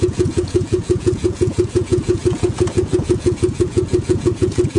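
Small outrigger-boat engine running at a steady speed, a rapid even chugging of about seven beats a second.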